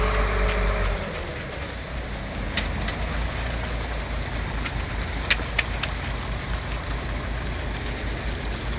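Concrete mixer truck's engine running while the drum discharges concrete down the chute. It is louder for about the first second, then settles to a steady low run, with a few faint clicks.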